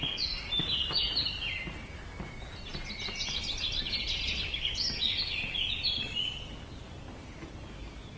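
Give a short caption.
A small songbird singing in three bouts of quick, high chirping phrases over faint steady background noise.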